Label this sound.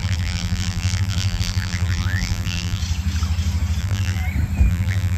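duck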